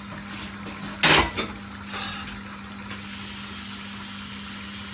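A sharp clunk about a second in, then a tap running steadily from about three seconds in: hot water rinsing the cooked rice to wash off its starch. A faint steady hum runs underneath.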